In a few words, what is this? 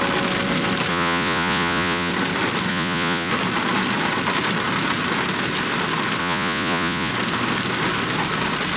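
rain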